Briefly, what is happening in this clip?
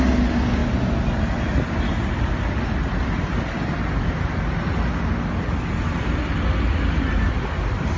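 Busy city street traffic.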